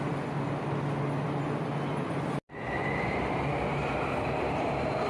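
Electric metro train on an elevated line, built by Hyundai Rotem: a steady rumble and hum that cuts off suddenly about halfway through, then resumes as the train runs with a faint high whine.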